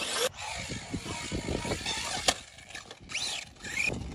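Losi 5ive-T large-scale RC truck's two-stroke gas engine revving up and down, broken by sudden cuts a few times.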